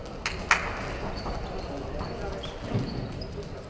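Boxing gloves landing punches: two sharp slaps close together about half a second in, with a few lighter taps after, over a steady murmur of voices in the hall.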